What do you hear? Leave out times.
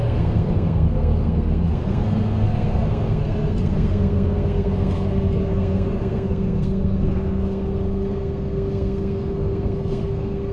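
Cabin sound of a Scania K230UB city bus under way.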